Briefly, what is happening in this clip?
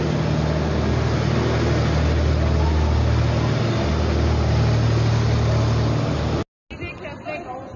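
Tractor engine running with a steady low drone, loud and close.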